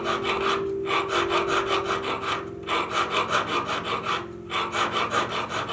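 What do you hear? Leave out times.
A steel hand file rasping back and forth across a 14k champagne-gold ring held against a wooden bench pin, shaping the band's soft rounded profile by hand.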